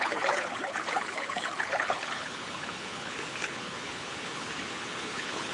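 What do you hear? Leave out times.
River current rushing and splashing.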